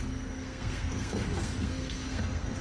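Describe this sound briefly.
Miyano LM-11 twin-turret CNC lathe running through its machining cycle.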